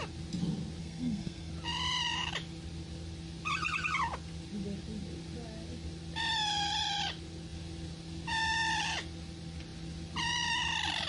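A parakeet calling, about six drawn-out calls roughly two seconds apart, each under a second long and sliding down in pitch at its end; the third call is shorter and the loudest. A steady low hum runs underneath.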